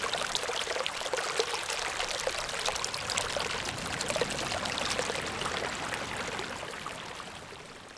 建農里, Taitung City - Streams
sound of the Streams
Zoom H6